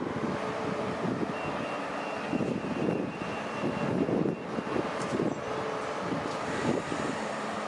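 Renfe Serie 447 electric commuter train setting off from the platform: a steady electrical hum and rumble, with a thin high whine for about three seconds starting one and a half seconds in.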